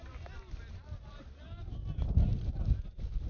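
Wind buffeting the camera microphone in a low, gusty rumble that swells past the middle, with faint distant voices of players calling out on the ballfield.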